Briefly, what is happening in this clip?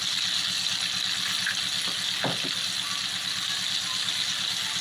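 Battered squid deep-frying in hot oil in a wok: a steady sizzle with a few sharp pops.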